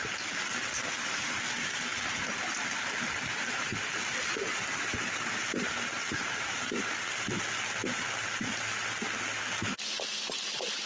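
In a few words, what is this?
rain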